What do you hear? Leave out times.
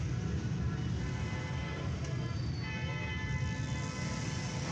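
Congested street traffic: car and motorcycle engines running at a crawl.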